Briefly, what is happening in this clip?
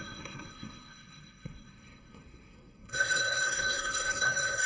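Telephone ringing in two rings.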